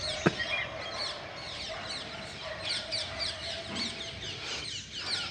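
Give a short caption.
Many birds chirping and twittering together in a morning chorus: a dense run of quick high chirps.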